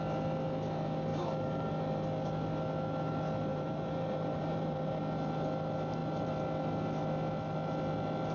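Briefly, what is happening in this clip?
Airbus A330-300's Rolls-Royce Trent 700 turbofan engines heard inside the cabin during the climb after takeoff: a steady roar with several steady whining tones over it.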